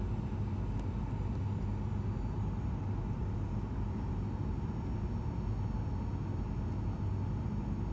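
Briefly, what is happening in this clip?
Steady cabin noise of a Boeing 737-800 on final approach, heard inside the cabin just behind the wing: the continuous low rumble of airflow and its CFM56-7B engines at low descent power, with a faint constant hum above it.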